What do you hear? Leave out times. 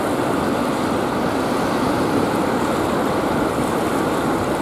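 Steady wash of waves and rippling water at the river mouth, even and unbroken, with no distinct bird calls.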